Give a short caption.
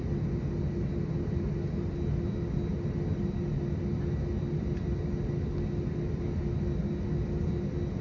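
Airbus A320's IAE V2500 turbofan engines running steadily at idle, heard inside the cabin as a low rumble with a steady hum over it, while the airliner taxis and holds on the runway.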